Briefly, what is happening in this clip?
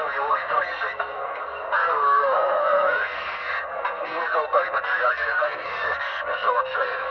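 CB radio chatter: voices coming through a radio's speaker, thin and narrow-sounding over a noise floor.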